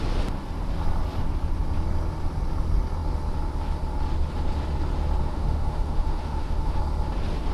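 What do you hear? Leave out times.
Yamaha motorcycle engine running steadily as it is ridden along the road.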